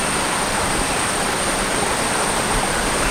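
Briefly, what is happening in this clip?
Shallow stream flowing steadily.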